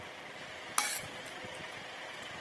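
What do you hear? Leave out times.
Stainless-steel ladle clinking against a steel bowl and pot as curry is served: a handful of light metal clinks.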